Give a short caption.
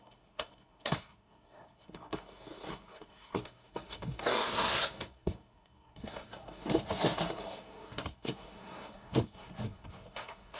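A cardboard shipping case being opened and the sealed boxes inside handled on a table.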